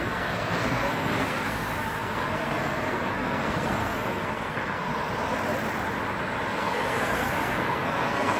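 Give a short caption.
Race convoy cars passing close by one after another, each a brief swell of engine and tyre noise.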